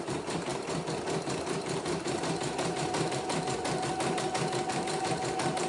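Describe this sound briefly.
CNY computerized embroidery machine running steadily, its needle stitching at a fast, even rhythm as the hoop moves a test design under it after repair.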